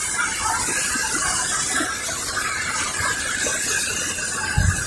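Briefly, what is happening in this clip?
Steady rush of a waterfall-fed stream.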